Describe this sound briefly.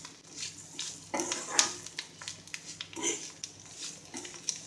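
A metal ladle stirring and scraping thick beaten rice flakes frying in oil in a kadai, with irregular clicks and scrapes of metal on metal.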